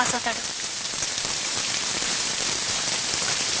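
Heavy rain falling steadily and pouring off a roof edge, an even continuous hiss.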